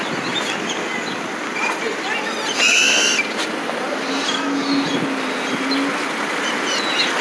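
Street ambience: a steady wash of traffic and outdoor noise. A short high chirp comes about two and a half seconds in, and a low steady tone is held for a second or two past the middle.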